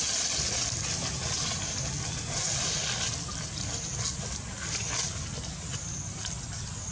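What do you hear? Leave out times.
Dry fallen leaves rustling and crackling as long-tailed macaques walk through them and handle a dry leaf.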